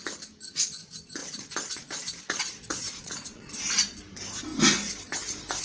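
Metal spoon stirring thick pancake batter in a steel bowl, with repeated irregular clinks and scrapes of spoon on metal. There is one louder knock about five seconds in.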